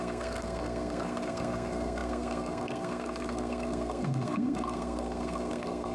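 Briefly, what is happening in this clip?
De'Longhi Perfecta Cappuccino Touch espresso machine running a cappuccino cycle with water in place of milk. Its newly replaced pump hums steadily while water spatters from the frother spout into a steel pitcher.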